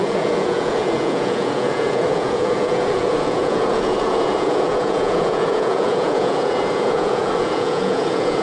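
Steady din of a crowded exhibition hall: an even wash of noise with a constant hum running through it.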